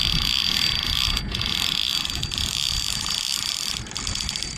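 Fishing reel drag buzzing as a big fish pulls line off the spool. The buzz comes in surges and breaks into rapid ratchet-like clicks near the end.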